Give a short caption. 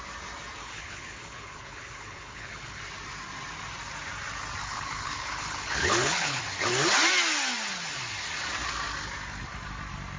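2006 Yamaha FZ6N's 600 cc inline-four idling, with about six quick throttle blips, each rising in pitch and falling back to idle.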